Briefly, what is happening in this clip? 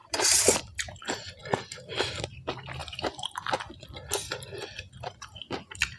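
Close-miked chewing and crunching of a meal of rice noodles, curry and raw vegetables, a dense run of irregular sharp bites and clicks with a few longer wet, noisy passages.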